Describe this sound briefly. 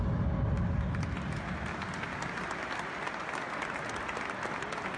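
Crowd applauding: many people clapping at once.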